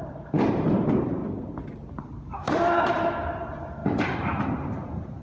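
Tennis balls struck by rackets in a baseline rally, three hard hits about one and a half to two seconds apart, with fainter ball bounces between. Each hit rings on in the echo of a large indoor tennis hall.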